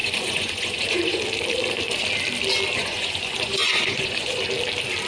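Thick balado sauce with fish and stink beans simmering in a wok, giving a steady sizzling hiss as a metal spatula stirs it. About four seconds in, the spatula knocks briefly against the pan.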